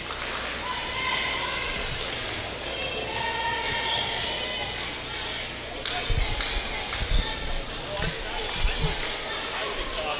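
A basketball bounced on a hardwood gym floor about half a dozen times over three seconds, a little past the middle: a shooter's dribbles before a free throw, heard over the murmur of a gym crowd.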